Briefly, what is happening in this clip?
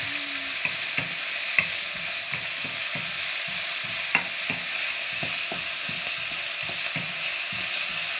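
Chopped onion sizzling steadily in hot oil in a nonstick wok while a wooden spoon stirs it, scraping the pan with a few sharp taps.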